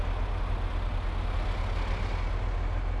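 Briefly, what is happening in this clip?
Tractor engine running steadily under way, heard from inside the cab.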